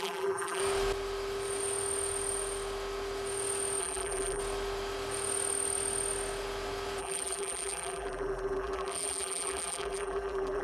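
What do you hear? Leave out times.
Drum sander thicknesser running with a steady whine while an ash bow laminate clamped to a tapered sledge is fed slowly through to sand in its taper, with a vacuum cleaner running as dust extraction.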